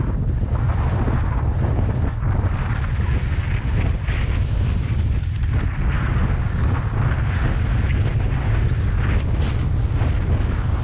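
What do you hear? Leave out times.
Wind buffeting a GoPro action camera's microphone during a fast ski run, a steady low rumble, with the hiss and scrape of skis sliding over groomed snow.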